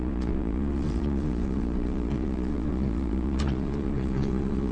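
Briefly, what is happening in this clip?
Bobcat E10 mini excavator's diesel engine running steadily under hydraulic load as the bucket digs into the hillside, with scattered brief scrapes and knocks from the bucket in the soil.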